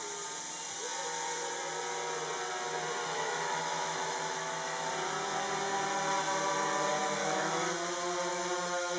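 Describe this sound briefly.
F450 quadcopter's four electric motors and propellers whining steadily in flight, the pitch wavering as the throttle changes.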